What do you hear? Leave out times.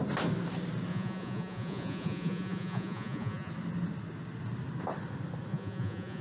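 A steady low engine drone, swelling slightly, with a few sharp metallic clinks of aluminium cans being handled in a plastic bag.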